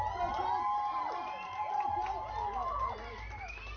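A group of children cheering and yelling together in long, high-pitched shouts, easing off a little near the end, over a steady low rumble.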